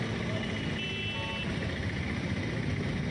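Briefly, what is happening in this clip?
Steady traffic noise of vehicles driving through a flooded road, with engines running under a continuous wash of noise.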